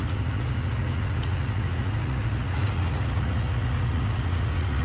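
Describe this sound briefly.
1992 Case Extend-A-Hoe backhoe's diesel engine running steadily with a deep hum while the backhoe boom is worked.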